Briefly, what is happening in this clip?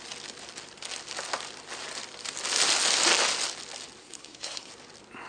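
Clear plastic bag crinkling and rustling as it is handled and pulled off a figure.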